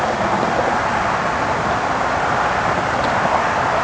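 Steady, even outdoor background roar with no distinct events.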